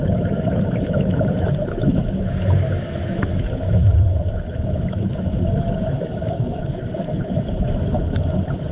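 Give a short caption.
Scuba breathing heard underwater: a constant low rumble of exhaled regulator bubbles.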